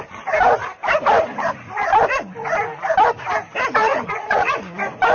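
A chained pit bull-type dog barking rapidly and aggressively, about two loud barks a second without a pause.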